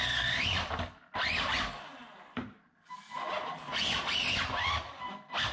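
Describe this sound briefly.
Electric motor of a Tamiya Tornado RC racing car whining in short bursts, its pitch rising and falling as the car is driven back and forth on a wooden tabletop, with the tyres squealing and rubbing on the wood.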